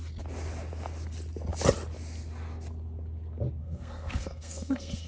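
A dog moving about close to the phone, with light scuffs and small knocks, one sharp knock about one and a half seconds in, over a steady low rumble.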